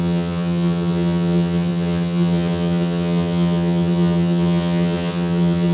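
Multirotor FPV drone's electric motors and propellers droning loudly and steadily, heard from the craft's own onboard camera, the pitch wavering slightly.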